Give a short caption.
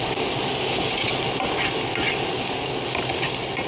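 Shredded cabbage, carrots and minced garlic sizzling in a skillet while a wooden spatula stirs them.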